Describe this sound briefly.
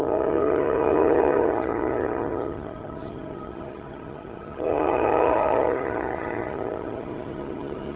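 Nathan K5LA five-chime air horn on a CSX AC44CW diesel locomotive sounding four blasts.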